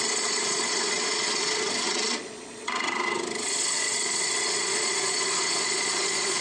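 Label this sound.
wood lathe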